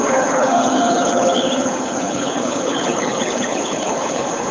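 Steady chorus of insects, a continuous high-pitched drone.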